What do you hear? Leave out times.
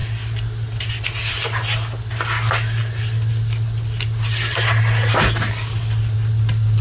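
Pages of a coloring book being turned and handled.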